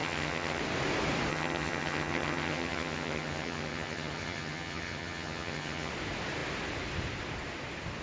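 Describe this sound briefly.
Hurricane wind and heavy rain.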